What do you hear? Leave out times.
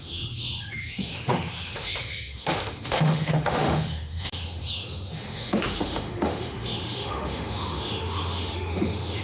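Small birds chirping over and over, with a few sharp knocks and clatters.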